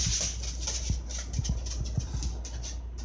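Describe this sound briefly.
Small dog's claws clicking and scrabbling on a wooden floor as it nudges a plush cushion along, a scattering of light taps at irregular intervals.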